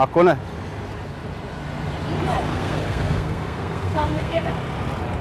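Street traffic: a passing motor vehicle's engine hum swells about one and a half seconds in and eases off again, over a steady background of road noise.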